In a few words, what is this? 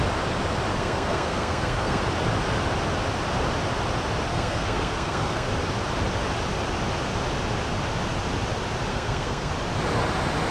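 waterfall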